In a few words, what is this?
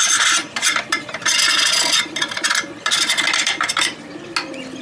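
spatula scraping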